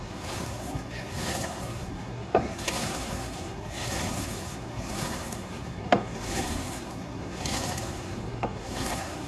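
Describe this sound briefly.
Yamaha FZ1's drive chain rolling over its sprockets as the rear wheel is spun by hand, a rubbing whir that swells and fades.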